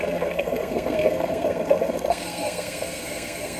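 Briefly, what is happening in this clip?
Scuba diver breathing through a regulator underwater.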